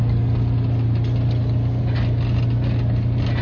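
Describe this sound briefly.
Small gasoline engine of a hydraulic wood splitter running steadily at constant speed, with a few faint knocks and rattles over it.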